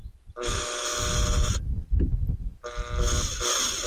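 Makita cordless drill boring a 3 mm hole through a kayak's polyethylene hull, its motor whining in bursts on the trigger: it starts about half a second in, stops for about a second in the middle, then runs again to finish the hole.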